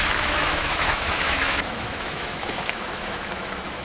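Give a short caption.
Pickup truck driving slowly along a dirt trail in the woods: a steady rushing noise of tyres on the trail with the engine running low underneath.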